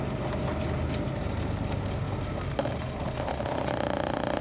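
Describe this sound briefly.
Detroit Diesel Series 60 diesel engine of a 2003 MCI D4500 coach bus, heard from inside the bus.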